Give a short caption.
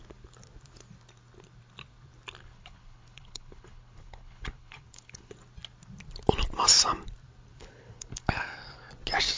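Close-miked chewing of a soft chocolate biscuit cake with banana: a run of small wet mouth clicks and smacks.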